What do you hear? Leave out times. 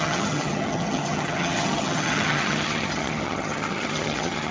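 Kubota DC-60 rice combine harvester running steadily as it harvests. Its diesel engine drones under load beneath a dense rush of cutting and threshing noise.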